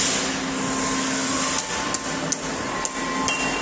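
Steady hum of a Deckel Maho DMG 50 Evo machining center and its Lang Technik workpiece-loading arm running, with about six sharp metallic clicks in the second half.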